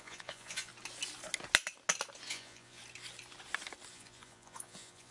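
Scattered light clicks and taps of a handheld camera being handled and swung about, with one sharper click about two seconds in, over a faint low steady hum.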